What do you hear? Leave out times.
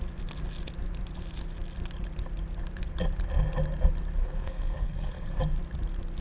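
Wind buffeting the microphone of a pole-held camera with the steady hiss of sliding over snow during a downhill run.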